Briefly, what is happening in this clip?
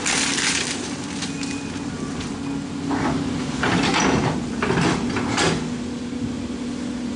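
CAT 320D L excavator's diesel engine running steadily while its bucket pushes through mud and a tangle of branches, with a handful of sharp cracks and crunches of wood snapping and breaking.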